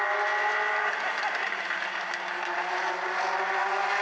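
Several Legends race cars' Yamaha motorcycle engines running together at speed around the oval, their pitch falling a little then rising again near the end as they come back on the throttle. Two sharp clicks sound about halfway through.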